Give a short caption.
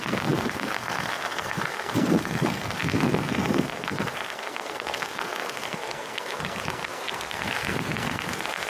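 Outdoor wind noise: uneven low buffets on the microphone over a steady crackling rustle.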